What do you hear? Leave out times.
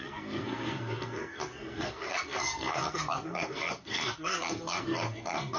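Several piglets grunting and squealing.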